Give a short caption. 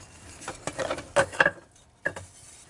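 Wooden braces and bar clamps being handled and set into place on a countertop: scattered light knocks and clicks of wood on wood and stone, a few firmer knocks among them.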